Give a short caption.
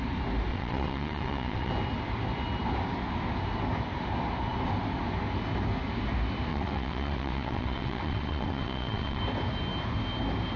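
Electric multiple-unit passenger train running at speed, heard from inside the front car: a steady rumble of wheels on rail with a faint high whine that slowly rises in pitch.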